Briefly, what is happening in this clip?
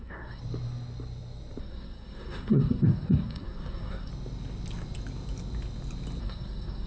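A man chewing a mouthful of chunky canned soup with meat pieces and vegetables, close to the microphone.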